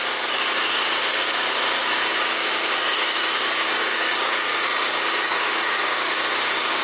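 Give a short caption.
Gas engine of a Norwood portable bandsaw mill running steadily under load as the band blade is pushed through a squared cedar log.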